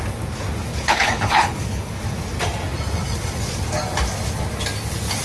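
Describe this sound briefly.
Food sizzling in pans and on a grill over a steady low rumble, with scattered clinks and knocks of metal on pans.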